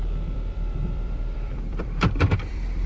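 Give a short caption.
Jeep engine idling, a steady low rumble heard from inside the cabin.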